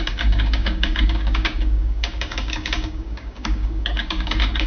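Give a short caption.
Typing on a computer keyboard: quick runs of keystrokes in several bursts with short pauses between them, over a low steady hum.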